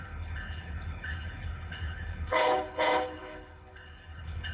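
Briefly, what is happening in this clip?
Union Pacific EMD SD40N and SD40-2 diesel locomotives approaching, a low engine rumble growing slowly louder, with a bell ringing in a steady rhythm.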